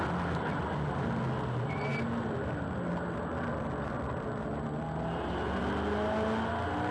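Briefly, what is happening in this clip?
Boost-up tuned Subaru WRX STI (VAB) turbocharged EJ20 flat-four, heard from inside the cabin at full attack: the engine rises in pitch through each gear and drops back at the shifts and under braking, over and over.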